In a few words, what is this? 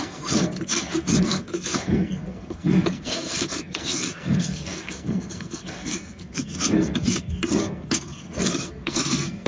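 stone scraping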